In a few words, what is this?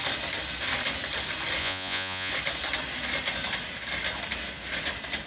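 model engine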